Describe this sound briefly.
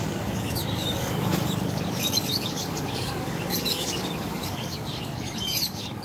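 Many caged budgerigars and other small cage birds chirping together, lots of short, high, overlapping calls, over a steady low rumble.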